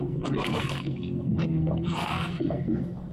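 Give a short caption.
A hooked walleye thrashing and splashing in a landing net at the side of an aluminum boat, with knocks and clatter of the net and rod against the hull.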